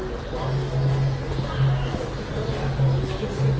Rue des Faures, Bordeaux, France - Saturday night under covid-19
A walk in Bordeaux a saturday night.
8:00 p.m. applause. Almost empty streets. Only the poorer people are outside. 5 magpies.
Recorded with a pair of LOM Usi pro and Zoom H5.
40 minutes of recording cut and edited.
France métropolitaine, France, 4 April, 20:00